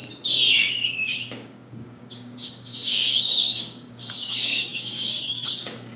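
A window-cleaning squeegee's rubber blade squeaking across wet window glass in about four strokes, each a high, wavering squeal. The installer calls it a good sound: the squeak means the glass is getting clean.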